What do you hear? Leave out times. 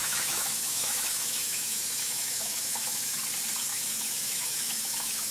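Kitchen tap running into a steel pot in a stainless steel sink while hands rinse and swish crab pieces in the water: a steady splashing hiss.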